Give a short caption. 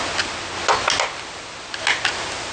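Small Phillips screwdriver loosening the screws of a laptop's plastic bottom panel: irregular sharp clicks and taps, some in quick pairs.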